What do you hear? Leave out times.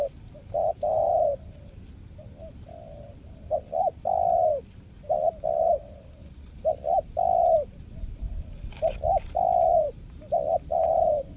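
Spotted dove cooing over and over: short low coos, usually in groups of two or three, in an unbroken series.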